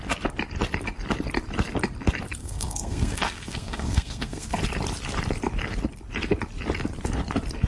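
Close-miked wet chewing and lip-smacking of cheese-sauce-coated fried chicken nuggets: a dense run of quick sticky mouth clicks and smacks, easing off near the end.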